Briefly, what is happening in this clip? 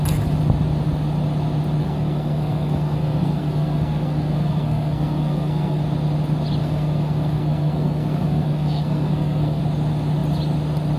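Steady low machine hum, unchanging in pitch.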